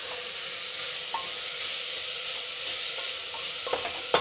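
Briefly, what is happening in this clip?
Chopped vegetables frying in an aluminium pressure cooker: a steady sizzle with frequent light clicks and scrapes of a spatula against the pot as they are stirred.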